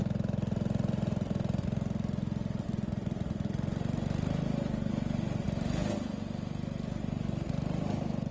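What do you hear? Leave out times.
The engine of a Struck compact crawler loader running.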